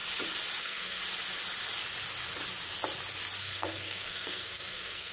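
Chicken strips with onion and ginger sizzling steadily in oil in a non-stick pan, with a few light taps of a wooden spatula as they are stirred.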